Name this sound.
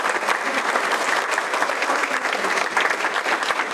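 applause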